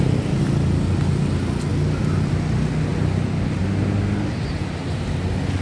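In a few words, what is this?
road traffic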